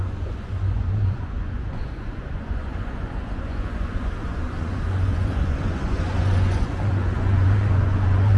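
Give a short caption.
Road traffic on a city street.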